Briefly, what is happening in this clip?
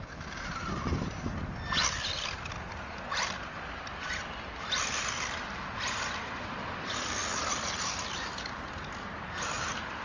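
Thunder Tiger Sparrowhawk XB RC buggy with a brushless motor, driven in many short bursts of throttle: the motor and drivetrain whine, rising and falling in pitch. The bald tyres spin on loose dirt and grass.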